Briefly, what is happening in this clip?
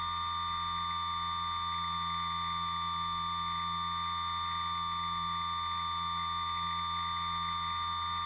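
Steady, high-pitched whine of the electric motor on the radio-controlled aircraft carrying the camera, held at an even throttle, with a low hum underneath.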